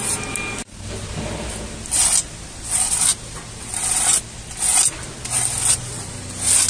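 Rhythmic rubbing strokes, about one a second, over a low steady hum; the sound drops out briefly about half a second in.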